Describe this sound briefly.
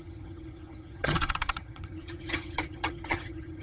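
Desk handling noise.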